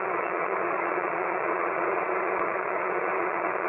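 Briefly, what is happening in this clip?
Shortwave receiver audio from a KiwiSDR web receiver on the 40 m band.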